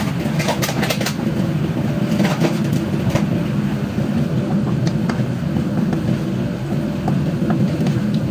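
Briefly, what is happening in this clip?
Spatula stirring chicken in a non-stick frying pan, with light scrapes and clicks over a steady low kitchen hum.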